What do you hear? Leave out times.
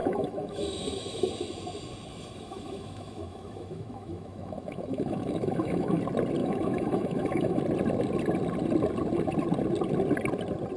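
Scuba diver breathing through a regulator, heard underwater.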